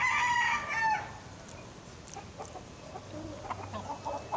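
Rooster crowing once at the start, a loud call of about a second and a half that ends on a lower note.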